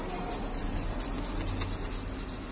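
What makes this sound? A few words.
scrubbing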